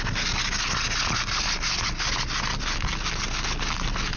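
A hard plastic car-document holder scraping a sheet of ice off a car windshield in rapid, continuous back-and-forth strokes, a dense scratchy rasp.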